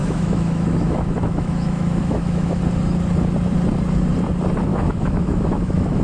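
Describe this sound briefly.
Wind buffeting a phone microphone in gusty weather, over a steady low hum.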